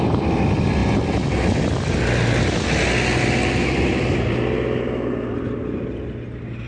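An engine running steadily at an even speed, growing fainter near the end.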